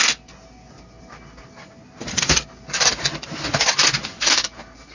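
A handful of short rustling, scraping handling noises, one just after the start and a cluster in the second half, as clothes and household things are moved about.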